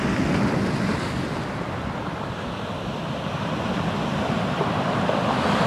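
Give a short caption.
Ocean surf breaking and washing up over a shore of rounded boulders and pebbles. It swells and ebbs in three slow surges.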